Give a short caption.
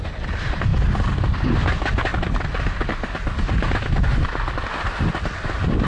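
Skis scraping along slushy spring snow while being towed up a T-bar surface lift: a continuous rough rumble, broken by several short thumps over bumps in the track.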